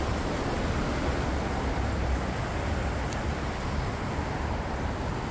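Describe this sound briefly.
Steady outdoor background noise with a low rumble.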